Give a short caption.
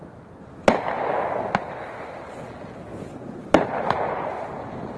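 A 20-shot 500-gram consumer firework cake (Firehawk Heart Attack) firing.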